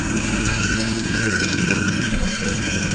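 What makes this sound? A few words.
dune buggy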